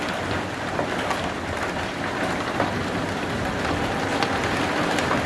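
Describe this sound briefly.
Steady heavy rain falling on streets and buildings, a constant hiss with scattered sharp drop hits close by.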